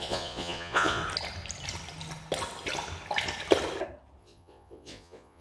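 Husky lapping water from a bowl: a rapid run of splashy laps that stop about three and a half seconds in.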